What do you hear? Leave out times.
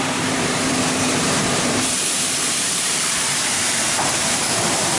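WashTec SoftWash rollover car wash spraying water over a car: a loud, steady hiss of spray over the hum of its pump and gantry.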